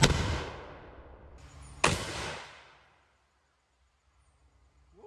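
Two loud blasts about two seconds apart, each trailing off over a second, from a 12-gauge double-barrel percussion muzzleloading shotgun firing a heavy charge of 105 grains of black powder behind nine 00 buckshot.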